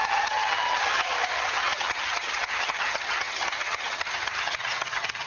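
Studio audience applauding: dense clapping that eases off slightly toward the end.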